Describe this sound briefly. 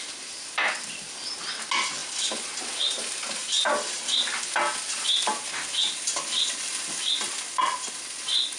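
Wooden spoon stirring and scraping rice and onion browning in a stainless steel pot.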